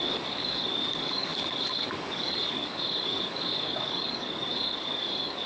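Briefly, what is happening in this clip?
Night-time field ambience of a cricket chirping: a faint, high-pitched chirp repeating at an even rhythm throughout.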